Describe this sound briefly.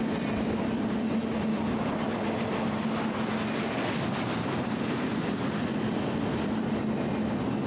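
Double-stack intermodal freight train's loaded well cars rolling past: steady rumble and clatter of steel wheels on rail, with a steady hum under it.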